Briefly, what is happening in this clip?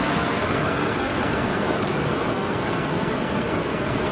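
Steady rain falling, an even hiss with faint ticks of drops hitting nearby surfaces.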